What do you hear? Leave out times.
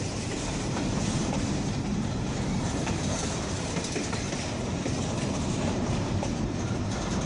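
Double-stack container well cars rolling slowly past on jointed rail: steel wheels clicking over the rail joints while the cars creak under their weight.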